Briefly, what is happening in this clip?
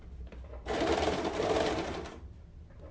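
Domestic electric sewing machine stitching bias binding onto a bra cup in short runs.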